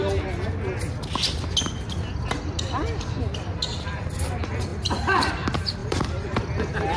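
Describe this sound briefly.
Tennis balls struck by racquets and bouncing on a hard court during doubles play: a string of sharp pops.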